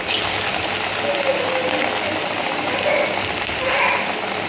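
Soya vada deep-frying in hot oil in a kadai: a steady sizzle with a few sharp crackling pops.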